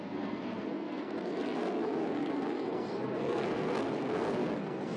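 Fighter jet flying a display pass, its engines making a steady, loud rushing noise.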